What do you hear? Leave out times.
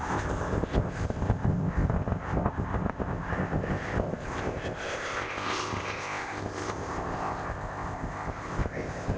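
Steady rushing wind on the microphone and road and engine noise of a moving vehicle, unbroken throughout.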